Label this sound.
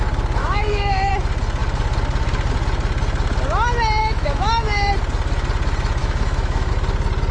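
tractor engine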